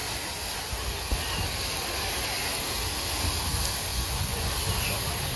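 Steady hiss of small surf breaking on a sandy beach, with wind rumbling on the microphone.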